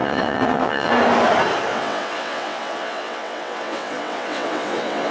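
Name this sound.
train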